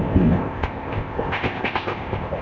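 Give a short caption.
Passenger train coach running along the track, heard from its open doorway: a steady rumble of wheels on rail.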